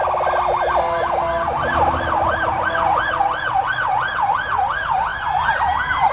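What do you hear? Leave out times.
Emergency vehicle sirens on passing fire engines and an ambulance. A rapid yelp warbles throughout.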